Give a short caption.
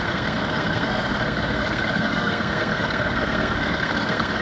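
A motor running steadily with a constant hum and whine.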